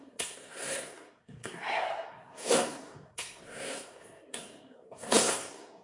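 A person eating fruit mixed with salt and chilli powder, with loud gasping, hissing breaths at the mouth about once a second between mouthfuls.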